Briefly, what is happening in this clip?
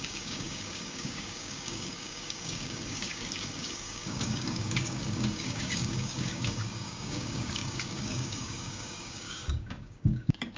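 Kitchen tap running into a stainless-steel sink while raw chicken carcasses are rinsed by hand for soup stock.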